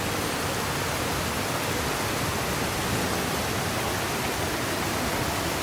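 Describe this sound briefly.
Shallow rainforest stream rushing over boulders in small cascades: a steady, even rush of water that does not change.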